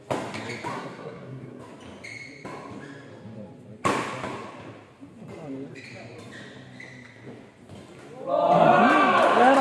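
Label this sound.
badminton rally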